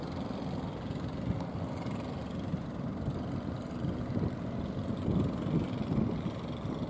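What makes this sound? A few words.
boat engine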